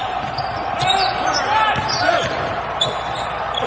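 Live basketball game sound in a mostly empty arena: the ball bouncing on the hardwood court, with voices in the background.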